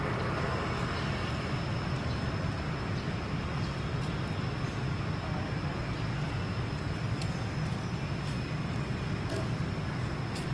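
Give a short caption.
Steady outdoor background rumble, strongest in the low end, with a faint steady high-pitched whine over it and a few light ticks; no clear animal calls.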